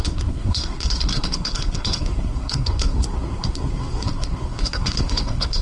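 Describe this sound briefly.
Typing on a computer keyboard: runs of quick key clicks broken by short pauses, as a sentence is typed out.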